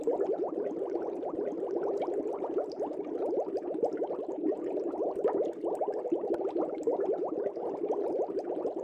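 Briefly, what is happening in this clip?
Water bubbling steadily and evenly, a dense crackle of small bubbles like an aquarium's air bubbler, without pauses.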